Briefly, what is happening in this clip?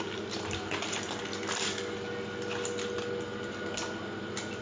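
A metal spoon scraping and clinking against a plate and an aluminium-foil packet as shrimp curry is scooped out, with some crinkling of the foil. The knocks come at scattered moments.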